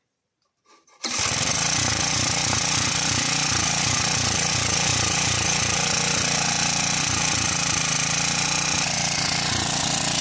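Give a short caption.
Two short clicks.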